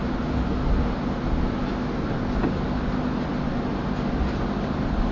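Steady mechanical hum of a shop fan or ventilation unit, with a couple of light knocks about two and a half seconds in and near the end as the foam bumper impact absorber is handled.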